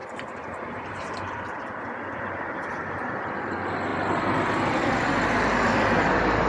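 Engine and road noise of a passing vehicle, a steady rumble that grows gradually louder, deepening from about halfway through.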